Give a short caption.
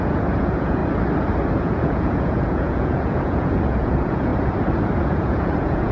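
The Yellowstone River pouring over the brink of a big waterfall: a steady, deep roar of rushing water that never lets up.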